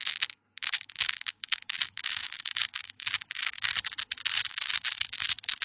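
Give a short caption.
Velcro strip being slowly peeled off a nano-hook Velcro base: a dense, crisp crackle of tiny hooks letting go.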